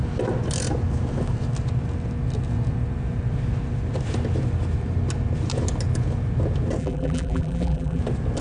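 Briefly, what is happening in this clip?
Scattered light metallic clicks and clinks of hand tools loosening the bolts of a fuel filter mounting bracket, over a steady low hum.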